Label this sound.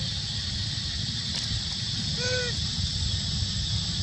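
monkey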